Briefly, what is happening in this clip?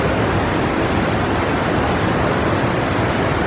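Muddy floodwater rushing fast down a street, a steady even rush of water.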